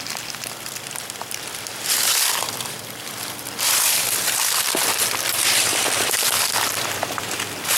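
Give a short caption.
Footsteps crunching through dry fallen leaves, uneven and irregular.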